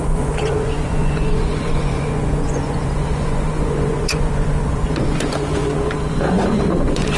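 Electric bow-mount trolling motor running with a steady hum, a higher whine cutting in and out, and a few light clicks.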